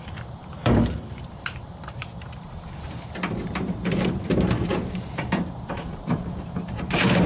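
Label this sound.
cordless driver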